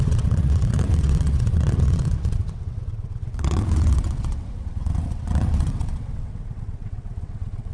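Motorcycle engine running and being revved in several surges: hard at the start, again about three and a half seconds in and about five and a half seconds in. It then dies away and cuts off suddenly near the end.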